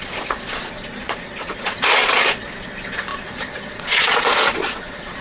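Hook-and-loop fastener of a blood pressure cuff being worked as the cuff is wrapped around an arm: two short ripping bursts, about two seconds apart.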